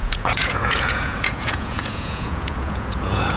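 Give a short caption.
Steady road-traffic rumble, with repeated short clinks of metal spoons against the pot and mussel shells as the soup is eaten.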